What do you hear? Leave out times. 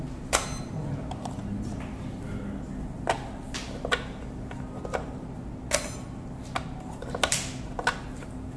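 Plastic Othello discs clicking down on the board and being flipped by hand, with the game clock's button pressed between moves: a run of about fifteen sharp, irregular clicks and taps.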